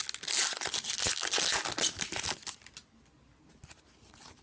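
A trading card pack wrapper being torn open and crinkled, a quick run of rustling tears over the first three seconds. After that, only a few faint ticks of cards being handled.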